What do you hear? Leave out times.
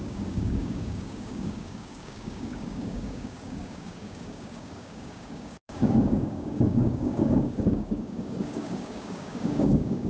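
Heavy rain falling steadily in a thunderstorm, with rolling thunder.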